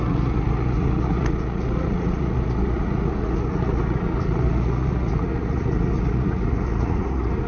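Honda Rebel 250's single-cylinder engine running steadily at low cruising speed, with wind and road noise.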